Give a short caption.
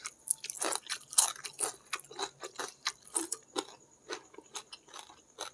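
A person chewing food by mouth.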